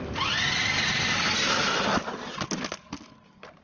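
Small electric RC touring car accelerating on concrete: a motor whine that climbs in pitch over rough tyre noise, cut off by a sharp knock about two seconds in, then a few clicks and rattles.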